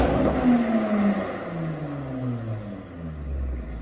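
Audi RS5's twin-turbo V6 through an AWE Tuning Track Edition non-resonated cat-back exhaust, revved in comfort mode. The revs peak at the start with a sharp crack, then fall away, with a smaller blip about a second in, and settle back toward idle.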